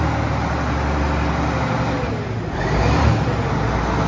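Large tractor's diesel engine running close by, a steady low drone that eases off briefly about halfway through and then picks up again.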